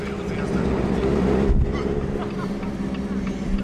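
A car's engine and exhaust running at low speed, heard from inside the cabin as a steady low hum and rumble. The sound swells briefly about one and a half seconds in.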